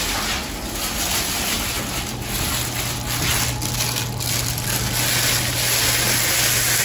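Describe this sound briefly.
Soft, uneven rustling of disposable plastic gloves and squishing of raw ground turkey as hands roll meatballs and set them on a baking sheet.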